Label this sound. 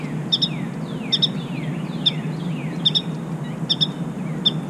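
cat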